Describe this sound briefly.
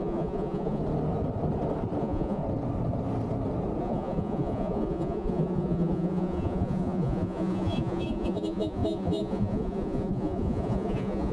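Motor scooter riding along a road: heavy wind rush on the microphone over the steady running of the engine and tyres.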